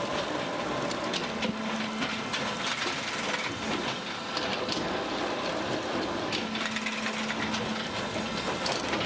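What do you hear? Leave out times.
Movable log debarking machine running: logs turn against its spiked rollers as the bark is torn off, making a continuous dense crackling and scraping of wood.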